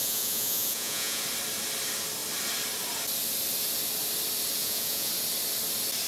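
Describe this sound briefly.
Airbrush hissing steadily as it sprays thinned black paint, the hiss shifting slightly in tone a few times as the trigger is worked.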